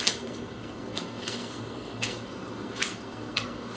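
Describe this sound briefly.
Kitchen knife peeling the dry skin off an onion: short, crisp scratches at irregular intervals, over a faint low steady hum.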